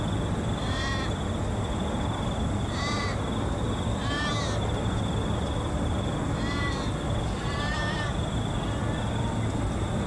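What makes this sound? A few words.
crow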